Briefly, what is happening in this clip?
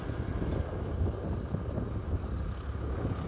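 Fordson Model N tractor's four-cylinder side-valve engine running steadily under load while pulling a plough through the soil.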